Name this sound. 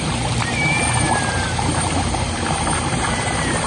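pipe outflow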